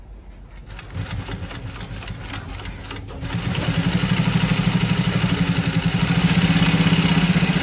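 Consew 206RB-5 industrial walking-foot sewing machine stitching through eight layers of fabric: a few slow stitches at first, then a fast, even run of stitches from about three and a half seconds in that stops sharply at the end.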